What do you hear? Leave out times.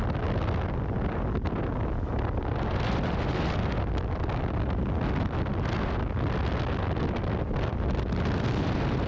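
Steady wind noise buffeting a helmet-mounted microphone on a moving motorcycle, with the bike's engine running underneath.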